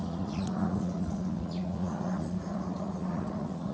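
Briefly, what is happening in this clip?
Small birds chirping with scattered short, high calls, faint, over a steady low hum.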